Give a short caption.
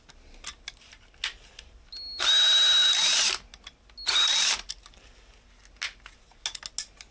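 Cordless drill forcing a 5/8-inch bit through the rubber bushing of a snowmobile shock absorber.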